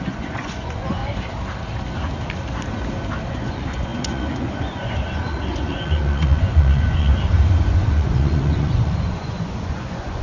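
A horse's hoofbeats cantering on soft arena dirt, a dull irregular thudding that gets louder from about six seconds in and drops back near the end.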